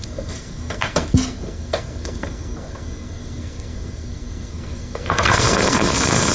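A few light knocks and clinks of kitchen utensils, then about five seconds in a meatball going into a hot pan of tomato sauce sets off a loud, crackling sizzle that keeps on.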